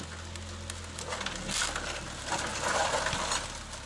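GAZ-66 truck engine running steadily at low revs, with scattered knocks and rattles over it.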